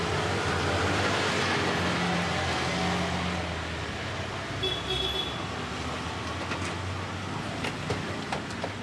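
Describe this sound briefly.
Street traffic running past.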